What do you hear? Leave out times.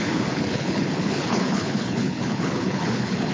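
Freight train passing at speed.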